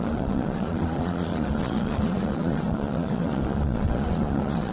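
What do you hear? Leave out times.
Oil pastel stick rubbing across drawing paper in repeated strokes, faint and scratchy.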